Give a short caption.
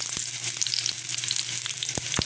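Chopped garlic and sliced red onion sizzling in hot oil in a stainless steel frying pan, with a spatula scraping and knocking against the pan as it is stirred.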